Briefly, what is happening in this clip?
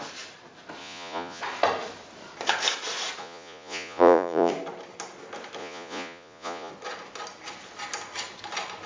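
Brush scrubbing the brake-dust-jammed bobbins of a Suzuki GSX1400's floating front brake disc, in irregular bursts of rubbing strokes. This is the cleaning that frees the bobbins so the outer rotor can float again and cure the lurching, uneven braking.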